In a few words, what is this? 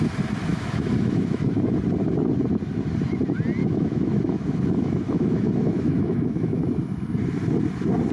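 wind noise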